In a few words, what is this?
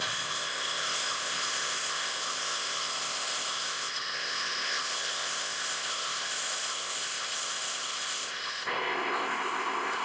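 power tool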